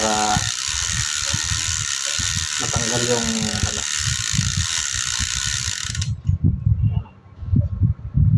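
Bicycle freehub ratcheting in a fast, steady buzz as the cassette spins backward while the crank is back-pedalled. It stops abruptly about six seconds in, followed by a few low knocks.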